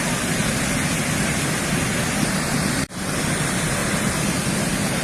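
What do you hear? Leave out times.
Steady rush of water falling at Shiraito Falls, the waterfall's even roar filling all pitches.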